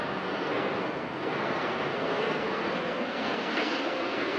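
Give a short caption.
Airbus A380's four turbofan engines, Engine Alliance GP7200s, running at approach power as the airliner passes low overhead on final approach with its gear down.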